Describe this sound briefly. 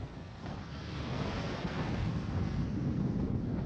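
Ocean surf breaking and washing up the beach.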